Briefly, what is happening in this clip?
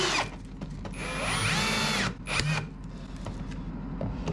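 Cordless drill running in four short bursts, its motor pitch rising as it spins up, drilling pilot holes and driving screws into a wooden batten.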